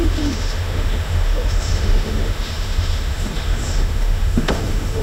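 Small birds chirping in short, high calls over a low steady rumble, with faint distant voices. One sharp click sounds near the end.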